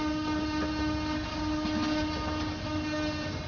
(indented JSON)
{
  "title": "Oosterparkbuurt, Amsterdam, Nederland - Restoration works on a old school.",
  "date": "2013-07-22 12:30:00",
  "description": "Restauratiewerkzaamheden/restoration work 3e H.B.S. Mauritskade (Amsterdam, July 22nd 2013) - binaural recording.",
  "latitude": "52.36",
  "longitude": "4.92",
  "altitude": "4",
  "timezone": "Europe/Amsterdam"
}